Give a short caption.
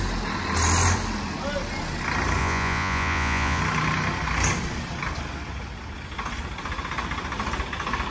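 Swaraj 855 FE tractor's three-cylinder diesel engine running at low revs as it is driven down steel loading ramps off a trailer.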